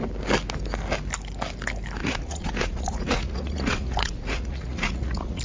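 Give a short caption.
A person biting and chewing tortilla chips with guacamole: many sharp crunches in quick succession.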